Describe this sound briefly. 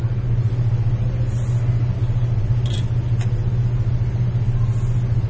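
Steady low hum, with a few faint light clicks of a metal ruler and a marker being set down and moved on paper.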